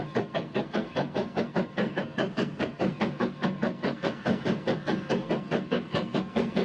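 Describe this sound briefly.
Narrow-gauge steam locomotive working in with a train, its exhaust beating rapidly and evenly with steam hiss.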